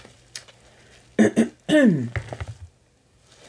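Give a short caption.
Packaging being handled as the next product is taken from a subscription box.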